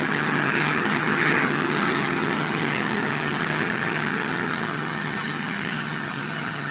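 FS Gr 740 steam locomotive and its train pulling away into the distance: a steady rumble of exhaust and rolling wheels that slowly fades.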